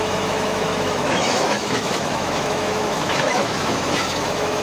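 Crawler bulldozer's diesel engine running steadily under the hubbub of a large crowd, with voices calling out over it a few times.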